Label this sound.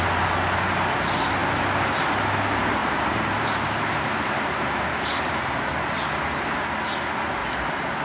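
bird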